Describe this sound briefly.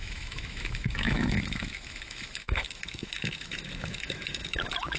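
Muffled underwater sound heard through a submerged camera's housing: a low rumble of moving water with scattered sharp clicks and knocks, a few of them much louder than the rest.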